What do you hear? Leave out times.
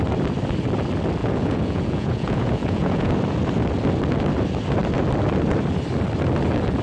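Wind buffeting the microphone mixed with the steady rumble of a passenger train's coaches running on the rails at speed, recorded from inside the moving train's doorway.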